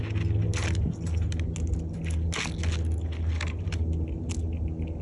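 A squirrel cracking sunflower seed shells with its teeth: irregular sharp crunches and clicks, two of them louder, over a steady low hum.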